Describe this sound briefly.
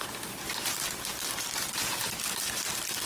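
Stiff fabric drawstring gift bag rustling and crinkling in irregular bursts as hands untie its ribbon and open it.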